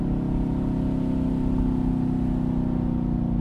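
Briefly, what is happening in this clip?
Straight-piped 2013 Corvette Grand Sport C6 V8 with long-tube headers, driving. The exhaust holds a steady note.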